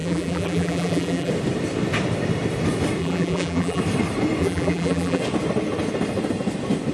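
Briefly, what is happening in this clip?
JR Freight container train's Koki flat wagons rolling past on the rails, a steady heavy rumble with the clickety-clack of wheels over rail joints.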